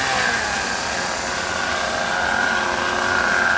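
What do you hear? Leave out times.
A radio-controlled airboat's motor and caged air propeller run with a steady, slightly wavering high whine.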